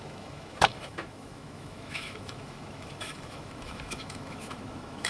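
Plastic wiring connectors being handled and unplugged inside a motorcycle headlight shell. There is one sharp click about half a second in, then a few small ticks and faint rustles of wires and plastic.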